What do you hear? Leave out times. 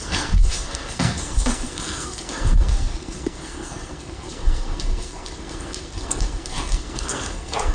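A German Shepherd dog running about on a concrete shop floor during a game of fetch: irregular footfalls and soft knocks.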